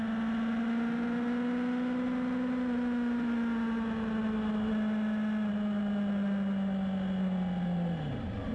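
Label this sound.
motorcycle engine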